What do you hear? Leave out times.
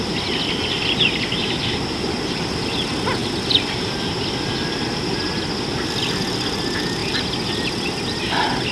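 Birds calling with many short chirps and notes over a steady high insect drone.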